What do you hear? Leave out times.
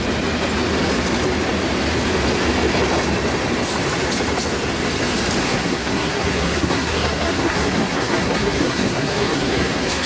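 Freight train of covered grain hopper cars rolling past at close range: a steady rumble of steel wheels on rail with rhythmic clickety-clack over the joints, and a few brief high-pitched squeaks from the wheels.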